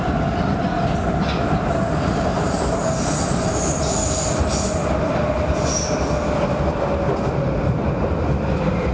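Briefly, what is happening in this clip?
Prague Metro train running through a tunnel.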